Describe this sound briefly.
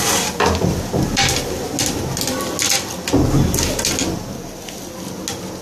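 Fingers scraping a sesame-and-jaggery ladoo mixture together in a nonstick frying pan, with scattered light clicks against the pan.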